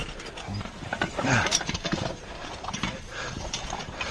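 A man breathing hard with short, strained voiced groans, the sounds of physical exertion.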